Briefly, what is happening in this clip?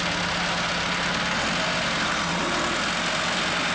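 Diesel engines of a Massey Ferguson 375 tractor and an excavator running together, a steady engine sound whose pitch shifts a few times.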